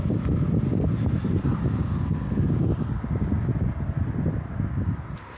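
Wind buffeting the microphone on an open field: a loud, uneven low rumble that drops away abruptly near the end.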